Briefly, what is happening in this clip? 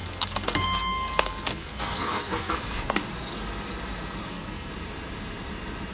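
Keys jangling in the ignition and the dashboard warning chime.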